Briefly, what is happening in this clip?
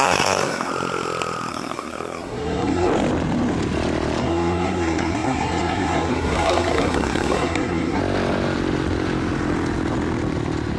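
Pit bike engines running and revving as the riders ride, heard from a helmet-mounted camera.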